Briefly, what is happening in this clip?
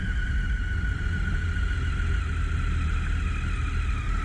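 Triumph motorcycle engine running as the bike rides along.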